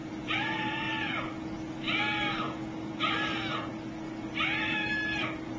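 An animal calling faintly four times, each call lasting about half a second to a second and rising then falling in pitch, over a steady low hum.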